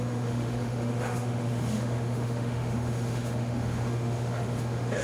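Spirit box sweeping through radio stations: steady static over a low hum, broken by a few brief blips of sound, while waiting for an answer to a question.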